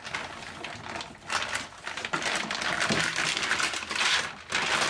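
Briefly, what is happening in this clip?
Clear plastic bag crinkling and rustling as it is handled and pulled about, with scattered clicks and knocks.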